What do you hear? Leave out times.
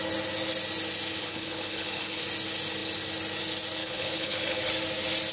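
Turning tool cutting a spinning wooden stool seat on a lathe.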